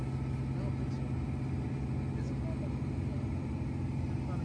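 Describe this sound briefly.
Engine running with a steady drone.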